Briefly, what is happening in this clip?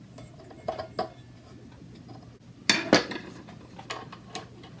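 Small metal clicks and knocks of hand work on an air compressor's grooved belt pulley, a screwdriver working the drive belt onto it and the pulley turned by hand.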